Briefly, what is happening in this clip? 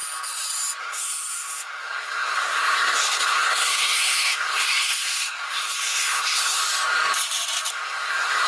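Turning tool scraping and cutting a wood blank spinning on a lathe.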